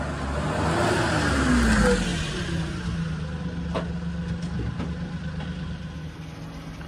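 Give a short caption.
Small kei-truck engine, the 1993 Mitsubishi Minicab's, driving up close past the microphone.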